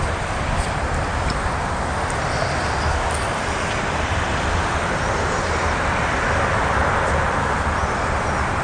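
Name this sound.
road traffic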